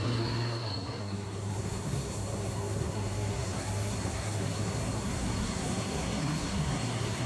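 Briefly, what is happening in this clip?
Heavy diesel trucks climbing a steep hill one after another, engines running under load, with horn toots among them.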